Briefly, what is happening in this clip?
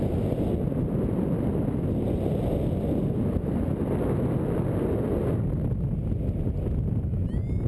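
Steady wind noise buffeting the camera microphone of a paraglider in flight, a loud even rumble.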